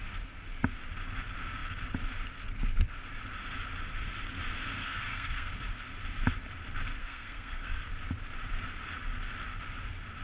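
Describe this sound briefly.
Downhill mountain bike riding fast down a rough dirt forest trail, heard from a helmet-mounted camera: a low rumble of tyres over the ground, a hiss that swells and fades, and frequent sharp knocks and rattles from the bike over bumps.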